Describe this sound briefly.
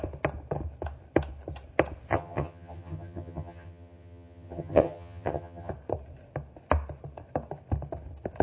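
Slime mixture of glue, shaving cream and paint being stirred by hand in a clear plastic tub: quick, irregular taps and knocks of the stirring tool against the plastic, with a couple of short pauses.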